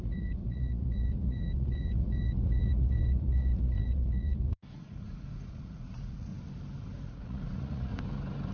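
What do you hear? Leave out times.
Car driving on a rural road, a loud steady low rumble of engine and tyres heard from inside the cabin.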